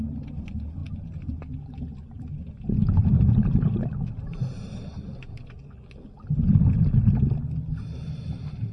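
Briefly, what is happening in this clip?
Scuba diver breathing through a regulator underwater.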